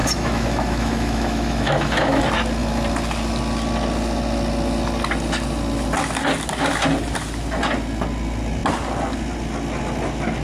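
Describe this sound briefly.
Hitachi tracked excavator's diesel engine running steadily as its bucket works among felled tree trunks and branches, with sudden wooden knocks and cracks now and then.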